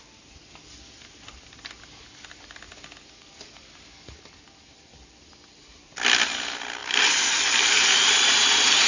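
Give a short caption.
Power drill with a masonry bit drilling into the ceiling.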